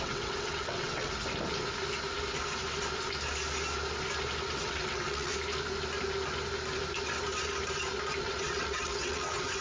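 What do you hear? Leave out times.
Duck karahi cooking under a lid on a gas flame: a steady bubbling hiss.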